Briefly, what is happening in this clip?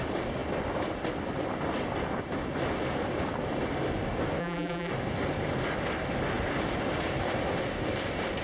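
Passenger train running at speed, heard from a coach doorway: a steady rumble with the wheels clacking over rail joints.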